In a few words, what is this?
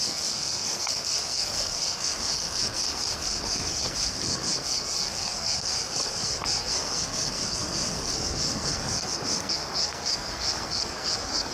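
insects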